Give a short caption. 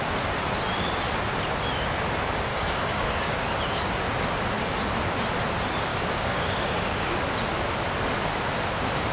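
A steady rushing outdoor background noise with an unbroken chorus of very high, thin twittering calls above it, fitting a flock of long-tailed tits with newly fledged young, plus a few short bird notes lower down.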